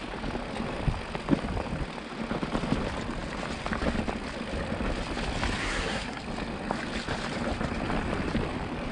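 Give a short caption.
Mountain bike descending a wet trail in the rain, heard through a GoPro microphone: a steady rush of wind and tyre noise, broken by frequent knocks and rattles from the bike over rough ground.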